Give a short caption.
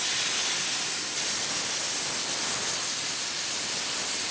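CNC plasma cutter's torch cutting steel.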